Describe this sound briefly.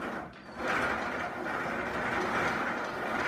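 Wooden rope-making machine being hand-cranked, its gears turning with a continuous grinding rattle as the twine strands are twisted into rope.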